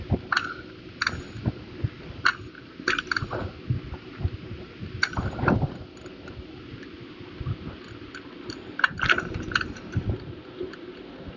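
Bicycle riding noise picked up by a camera on the bike: irregular clicks and rattles over a low rumble of wind and tyres on the path.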